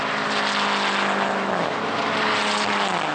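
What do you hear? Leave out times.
Škoda Octavia Cup race cars' engines running hard as a small group of cars goes past, the engine notes holding and shifting in pitch.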